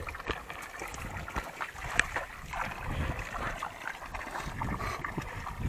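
Spring water running from a pipe into a stone trough, with hands splashing under the spout. A sharp click about two seconds in.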